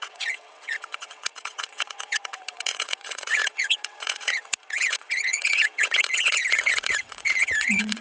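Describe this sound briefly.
Chef's knife chopping an onion on a plastic cutting board.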